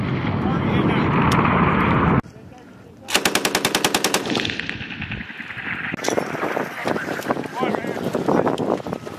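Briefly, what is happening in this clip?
Machine-gun fire: rapid, evenly spaced reports in long strings, with an attack helicopter passing overhead.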